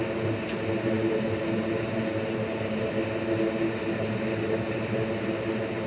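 Steady whir of a fan running, with a low droning hum of several even tones underneath.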